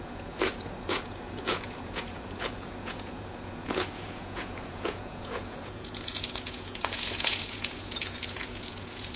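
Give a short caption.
A slice of crisp toasted bread being torn apart by hand: crackly crunching of the crust in three bursts.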